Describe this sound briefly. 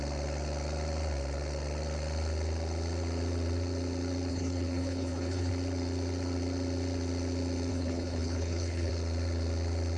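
A Steyr 8130 Turbo tractor's six-cylinder turbo diesel runs under load pulling a 12,000-litre water tanker, its pitch rising and falling with engine speed.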